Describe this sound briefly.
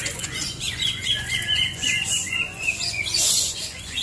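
Green leafbirds (cucak hijau) singing.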